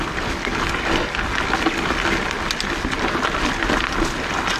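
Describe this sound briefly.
Mountain bike ridden along a dirt bush track: the tyres make a steady noise on dirt and gravel, with irregular knocks and rattles as the bike goes over bumps.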